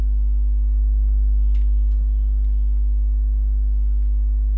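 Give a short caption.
Computer keyboard typing.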